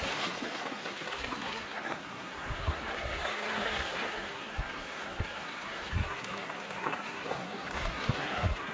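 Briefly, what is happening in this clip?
Small sea waves washing over a rocky shoreline, swelling and easing.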